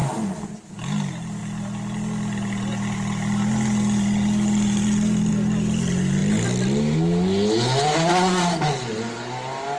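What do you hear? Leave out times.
Ferrari F430's V8 exhaust.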